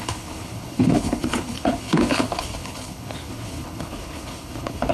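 Cardboard game boards being handled and lifted out of a box: a few short, soft knocks and scrapes, the two loudest about one and two seconds in.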